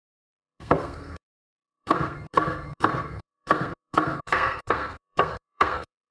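Kitchen knife chopping garlic cloves on a wooden cutting board: one chop about half a second in, then about ten more in a steady rhythm of roughly two a second, each a short knock on the wood.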